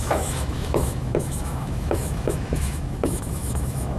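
Dry-erase marker writing on a whiteboard: a faint series of about seven short strokes.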